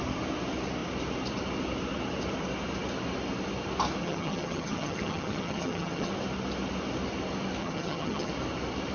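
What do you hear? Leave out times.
Steady machine hum and whir, typical of rooftop air-conditioning condenser units running, with a few small clicks.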